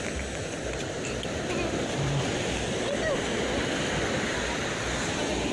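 Small surf waves washing up a sandy beach, a steady rushing noise.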